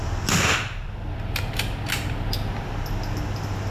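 A single rifle shot about half a second in, sharp and loud with a short echo, followed by a few light clicks.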